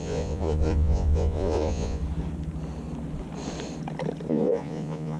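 Fishing tackle being handled by hand: a run of small clicks and rustles at first, a short hiss a little before the middle, and a brief louder knock or scrape near the end.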